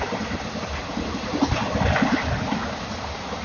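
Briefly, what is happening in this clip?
Passenger coaches of an express train rushing past at speed on the next track, with a dense rattle and clatter of wheels over the rail joints.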